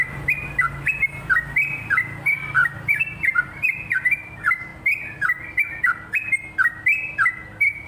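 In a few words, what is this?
bulbul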